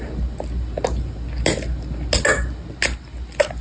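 A young child eating ramen noodles: faint, scattered mouth clicks and smacks of slurping and chewing, about eight short sounds at uneven intervals.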